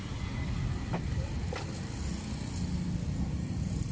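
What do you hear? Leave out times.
Steady low rumble of street traffic.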